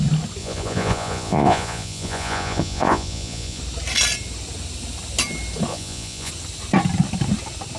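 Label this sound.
water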